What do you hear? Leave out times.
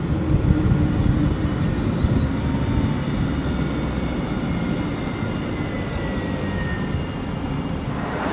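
Tram running on its track: a faint rising motor whine as it pulls away.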